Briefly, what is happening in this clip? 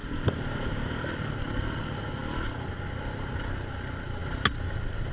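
Dirt bike engine running steadily while riding, with a few sharp knocks from the bike over the trail.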